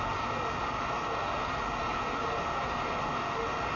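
Steady hiss of background room noise with no distinct events.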